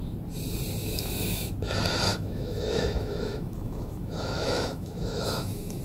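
A person breathing close to the microphone: soft, hissy breaths in and out, about one every second or two. Over them comes the low hum of a quiet room.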